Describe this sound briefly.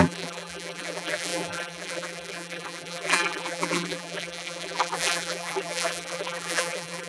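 A thin stream of water trickling into a plastic basin, with splashing and sharp clicks and knocks as a metal pot is washed by hand.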